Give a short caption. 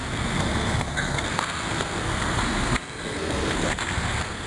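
Table tennis rally: the ball clicks off paddles and table again and again under a loud, steady rushing noise in the hall.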